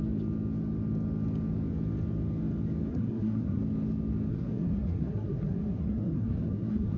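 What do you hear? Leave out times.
Rolls-Royce Trent 772B-60 turbofans of an Airbus A330-200 heard from inside the cabin during the climb after takeoff: a loud, steady jet drone with humming engine tones.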